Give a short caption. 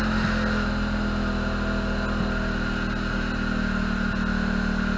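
Powered-up Microlab computer speaker system giving out a loud, steady hum instead of sound. The repairer traces the fault to a burnt-out IC on its amplifier board.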